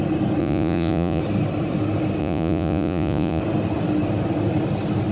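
Steady machine hum with a constant low drone, from the cooktop's cooling fan, over a pan of green bean curry simmering.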